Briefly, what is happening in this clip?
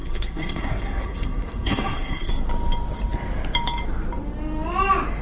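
Raw swimming crab being handled and picked apart by hand over a ceramic plate: scattered clicks and cracks of shell, with light clinks against the plate.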